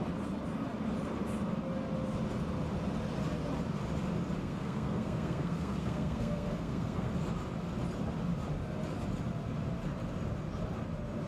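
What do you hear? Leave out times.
Tram running along its track, heard from inside the passenger car: a steady, loud rumble of steel wheels on rails and running gear, with a faint whine that drifts slowly in pitch.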